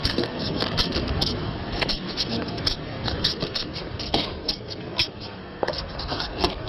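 Wombat sound: an irregular run of scratchy scraping and rustling, dense with sharp clicks.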